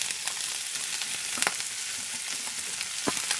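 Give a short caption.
Sliced pork and vegetables sizzling in a frying pan as they are stir-fried with chopsticks.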